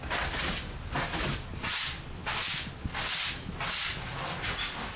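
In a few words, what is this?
cloth wiping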